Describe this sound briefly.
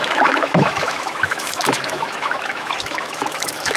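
Canoe paddling on open water: paddle strokes and water splashing and lapping against the hull.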